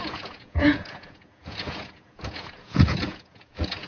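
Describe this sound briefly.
A bench vise being cranked down on a battery.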